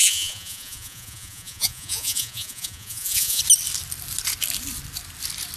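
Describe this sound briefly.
Macaques moving over dry leaves: scattered crackling rustles.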